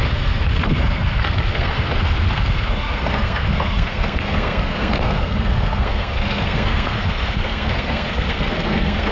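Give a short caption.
Steady low rumble of wind and water around a small fishing boat moving at trolling speed on open water, with a few faint knocks and ticks.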